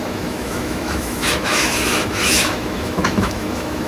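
Hands rubbing and shaping soft bread dough on a floured mat: two soft rubbing swishes, then a small sharp click a little after three seconds in.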